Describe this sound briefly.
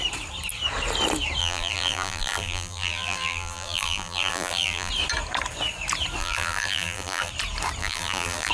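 Close-miked eating sounds: sharp spoon clicks and chewing.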